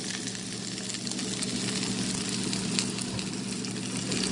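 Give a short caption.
A steak searing in a hot oiled pan: a steady crackling sizzle full of tiny spits and pops. Underneath it the kitchen exhaust fan hums steadily.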